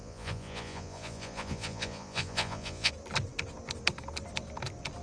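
A screwdriver with a T20 Torx bit backing a screw out of a steering wheel's plastic trim, making a run of light, irregular clicks and ticks.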